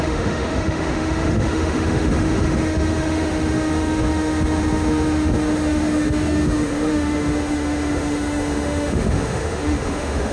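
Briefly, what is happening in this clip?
Inside the cabin of a cruising air-conditioned bus.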